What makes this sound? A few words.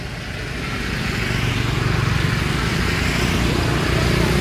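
motor vehicle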